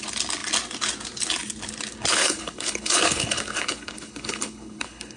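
Foil trading card pack being torn open by hand: the wrapper crinkling and ripping, loudest about three seconds in, then quieter handling near the end.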